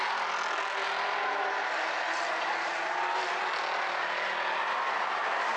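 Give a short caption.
Several compact stock-car engines running together at racing speed, their overlapping pitches rising and falling as the cars accelerate and lift.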